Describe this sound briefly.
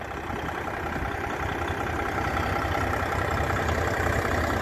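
Freightliner ST120 truck's Detroit Diesel Series 60 six-cylinder diesel idling steadily, heard close with the hood open.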